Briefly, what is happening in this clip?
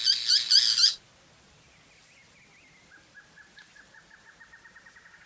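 Boat-billed flycatcher calling.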